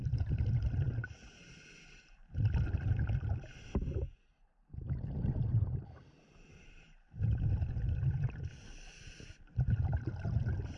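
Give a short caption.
Scuba diver breathing through a regulator underwater.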